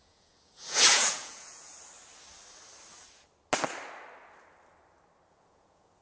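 Firework rocket launching with a loud whoosh about half a second in, hissing as it climbs, then bursting with one sharp bang about three and a half seconds in, its echo trailing off.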